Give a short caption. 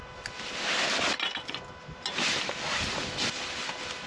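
Clinks and taps of a metal cook pot and folding windshield being handled, with rustling of gloves, sleeping bag and packaging as a camp brew is set up.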